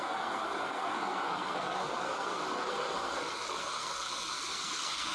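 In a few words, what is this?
car wash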